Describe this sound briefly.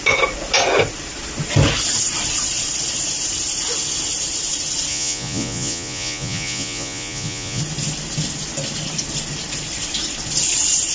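Kitchen tap running in short spells into a sink, with dishes and cutlery clattering as they are washed; a handful of sharp knocks of crockery stand out.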